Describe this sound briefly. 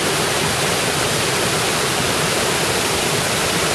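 Waterfall and stream water rushing over rocks: a steady, unbroken wash of falling and tumbling white water.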